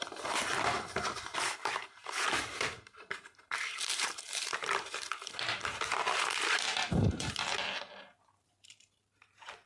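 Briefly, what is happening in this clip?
Unboxing noises from a neckband earphone's cardboard box: the box and its plastic tray slid, scraped and knocked, with the packaging rustling and crinkling. The sound comes in irregular bursts with short pauses.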